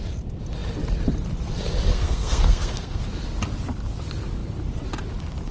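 Wind rumbling on the microphone, with choppy water lapping and splashing at the side of a small fishing boat. The sound rises briefly about two and a half seconds in.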